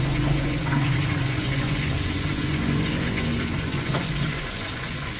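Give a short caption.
A pot of soup simmering on the stove while a ladle stirs through the broth.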